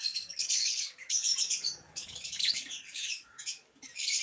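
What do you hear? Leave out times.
Caged African lovebirds chirping in rapid, high-pitched bursts.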